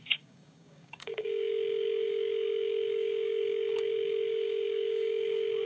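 Avaya IP desk phone's speaker playing a steady dial tone, starting about a second in after a few short clicks. The phone has gone into conference setup and is prompting for the next number to dial.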